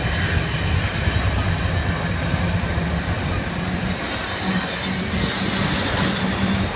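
Passenger train cars rolling past, a steady rumble of wheels on rail, with brief high-pitched squeals about four seconds in and again near the end.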